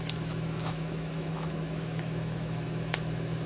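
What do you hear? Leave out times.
Plastic food packaging being handled and opened.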